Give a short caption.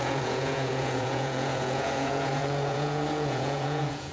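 Diesel pulling engines at full throttle dragging a weight-transfer sled.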